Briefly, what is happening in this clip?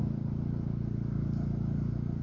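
A small engine running steadily, a low even hum.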